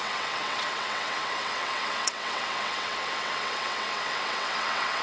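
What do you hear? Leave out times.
Steady, loud roar of nearby highway traffic.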